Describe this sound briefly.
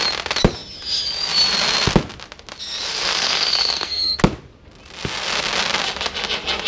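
Fireworks going off one after another.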